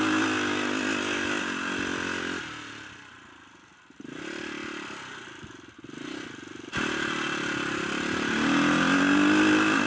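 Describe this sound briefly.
Dirt bike engine pulling along a rough trail, revving up and easing off over and over as the throttle is worked.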